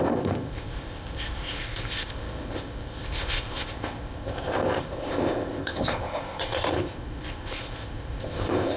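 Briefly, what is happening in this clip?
Scattered handling clicks and rustles.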